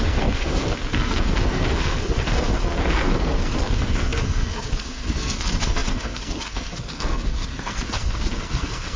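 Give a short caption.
Mountain bike rolling along a dirt trail: tyres running over dirt and roots, with frequent knocks and rattles from the bike over bumps and a steady low rumble of wind on the microphone.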